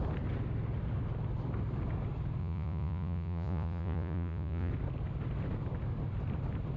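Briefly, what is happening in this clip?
Motorcycle engine running at a steady road speed, a continuous low drone, with wind rushing over the microphone.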